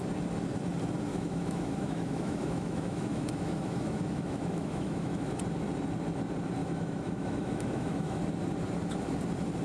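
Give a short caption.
Jet airliner's turbine engines heard steadily from inside the cabin, a constant roar with a low hum.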